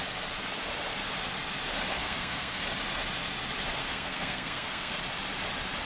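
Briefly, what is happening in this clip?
Steady engine and road noise inside a semi-truck's day cab cruising on the highway, a low hum under an even rush of tyres and wind.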